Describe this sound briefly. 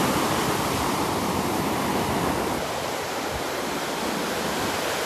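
Gulf of Mexico surf breaking and washing up a sandy beach in a steady rush that swells and eases with the waves.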